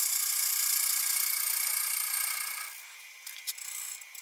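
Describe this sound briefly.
Freshly sharpened bowl gouge cutting the outside of a spinning Fijian mahogany bowl blank on a wood lathe.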